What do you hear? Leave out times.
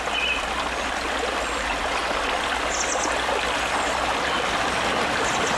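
A forest stream running.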